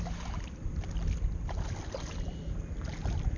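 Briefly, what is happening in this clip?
Wind buffeting the microphone over water sloshing around a kayak, with scattered light clicks and small splashes as a hooked fish is played near the hull.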